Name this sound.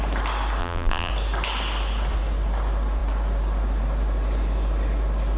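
table tennis ball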